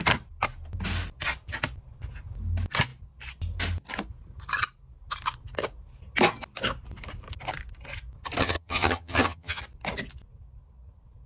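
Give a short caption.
Makeup products and tools being picked up and set down on a vanity table: bursts of quick clicks, taps and clacks from the containers.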